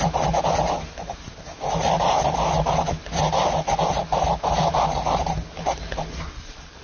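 Coloured pencil scratching on paper in quick back-and-forth shading strokes. It comes in bouts of a second or two with short pauses between, and grows fainter near the end.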